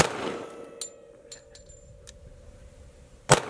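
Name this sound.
pistol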